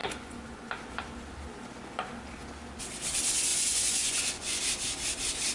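Red long-handled wheel brush scrubbing inside a wet, soapy alloy wheel: a soft brushing and rubbing that starts about two and a half seconds in and lasts about three seconds, after a few faint ticks.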